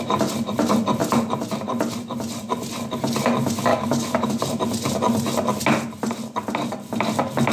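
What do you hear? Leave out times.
Stone roller of a shil-nora grinding wet coriander leaves on a flat stone slab.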